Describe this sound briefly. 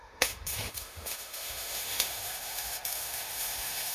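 Electric arc welding on steel.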